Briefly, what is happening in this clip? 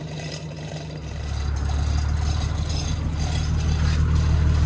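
Knocks, scrapes and rattles as a barge slung from a crane is handled.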